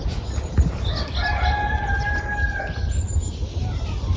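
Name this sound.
rooster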